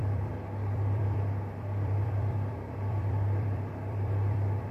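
Steady low electrical hum that swells and fades about once a second.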